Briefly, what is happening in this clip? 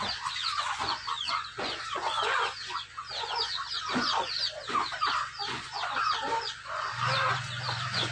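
Chickens clucking and cheeping while they feed, with a dense stream of short, high, falling calls.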